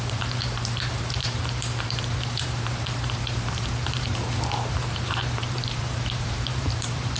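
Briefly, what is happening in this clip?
A kitten chewing wet cat food from a steel bowl: faint, irregular little clicks and smacks of eating, over a steady low hum.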